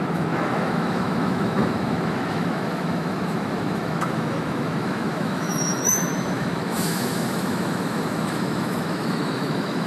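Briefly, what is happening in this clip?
Steady city street traffic noise.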